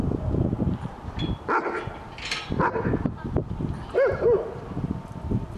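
A dog barking in short calls, with two quick barks close together about four seconds in.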